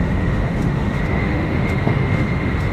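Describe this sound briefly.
Steady outdoor background rumble and hiss with a faint steady high whine, with no distinct events.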